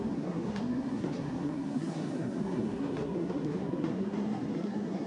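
DART electric multiple-unit train pulling out past the platform: a steady electric hum with scattered sharp clicks from the wheels on the track.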